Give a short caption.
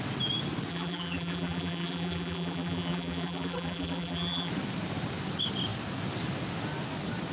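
Steady street din from traffic and a crowd below, with short high chirps now and then.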